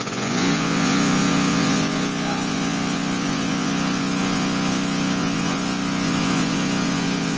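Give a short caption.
Briggs & Stratton Intek engine on a Coleman Elite Series portable generator, pull-started after about three years of sitting.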